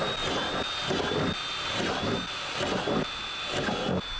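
Cordless drill running steadily with a high whine as it cuts a circular hole through a fiberglass bumper.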